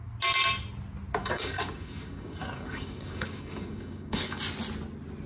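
Kitchen utensils and glass canning jars clinking and knocking while jars are filled with hot jelly, the sharpest clink about half a second in. Near the end a kitchen sink tap comes on and water starts running steadily.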